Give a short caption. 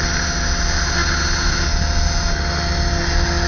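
Electric Align T-Rex 500 RC helicopter spooling up.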